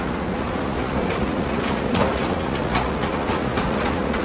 Escalator, Deak Ferenc Ter, Budapest - Escalator, Deak Ferenc Ter
The old escalators to the metro in Budapest are quite fast. The recording makes the escalator down to the minus one level audible, steps, voices.